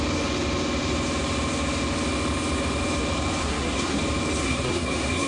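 Automatic case erector and carton sealing machine running, its motors giving a steady, even hum with several constant tones.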